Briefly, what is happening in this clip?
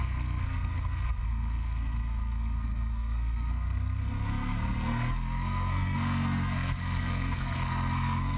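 Yamaha TDM 900's parallel-twin engine pulling through a run of bends, its revs rising and falling several times, over a heavy rumble of wind noise.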